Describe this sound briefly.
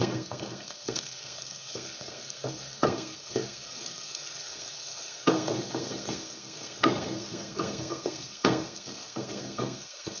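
Pilau base with masala and stock cubes frying in a pot, a steady sizzle.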